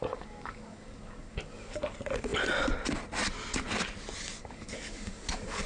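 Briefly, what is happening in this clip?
Fingers tapping fast on a plastic Powerade bottle held close to the microphone, a dense run of quick clicks.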